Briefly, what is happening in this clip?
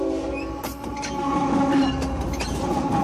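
Union Pacific freight cars rolling directly overhead, heard from underneath the train: a loud, dense clatter of steel wheels on rail, with many sharp clacks and a steady metallic ring.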